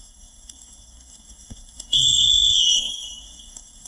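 A whistle blown once about halfway in: a loud, steady, high note that dips slightly in pitch and fades away, the apito that calls the start of a bumba-meu-boi toada. Before it, only faint hiss and clicks from the old recording.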